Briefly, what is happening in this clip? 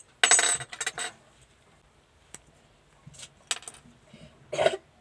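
A flat metal tool clicking and scraping against a small painted diecast metal part while plastic pieces are pried off it, in short separate clinks.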